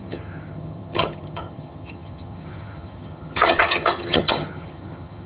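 A quick cluster of sharp metallic clinks about three and a half seconds in: steel lathe tooling being handled as the toolpost's tool holder is loosened off. A few faint clicks come before it.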